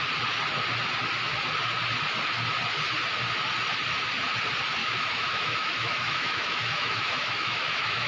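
Heavy rain falling, a steady hiss without a break.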